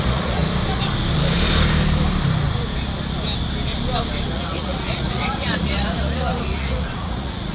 Xinyi Rd., Shengang Township - Traditional market
Walking in the market, Traffic sound, Vendors, motorcycle